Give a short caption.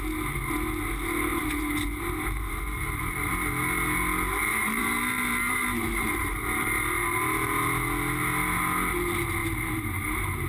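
Toyota MR2 race car's mid-mounted engine heard from inside the cabin under racing load, its revs climbing and falling again and again as the car is driven hard. Heavy road and wind noise runs underneath the engine.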